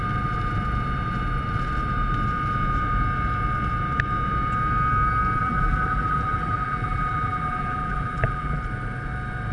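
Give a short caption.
Sikorsky S-76 helicopter heard from inside the cockpit during landing: the twin turbine engines whine steadily over the constant low rotor rumble.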